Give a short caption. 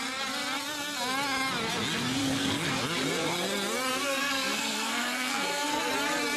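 Several small two-stroke gas engines of 5th-scale RC racing trucks running on track together, their pitches rising and falling over and over as they rev and back off.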